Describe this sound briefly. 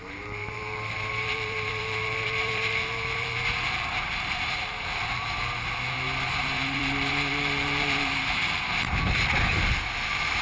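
Small scooter engine running at riding speed, with wind rushing over the microphone.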